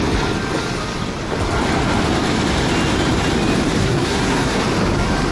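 Ocean waves surging and washing over a rock ledge, a steady low rushing that swells about two seconds in, with wind buffeting the microphone.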